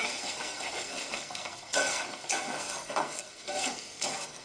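Metal spatula stirring a spice-and-onion masala frying in a kadai, over a soft sizzle. From about two seconds in, the spatula knocks sharply against the pan five times, roughly every half second, the first knock the loudest.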